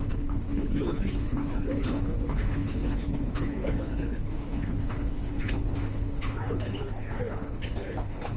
On the Femern Bælt, a strait separating Germany (town Puttgarden) to Denmark (town Rødby). The link is made by a ferry. Walking into the boat, some various sounds of the rooms. All the bottles placed in the shops vibrate !